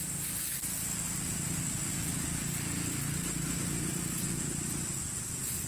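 Low engine rumble of a passing motor vehicle, growing louder to a peak about three seconds in and then fading away, with a thin steady high-pitched whine throughout.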